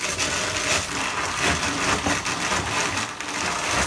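Hand-cranked drum carder turning, its wire-toothed drums brushing wool fibre onto the large drum as the batt is built up. The steady scratchy whirring starts abruptly.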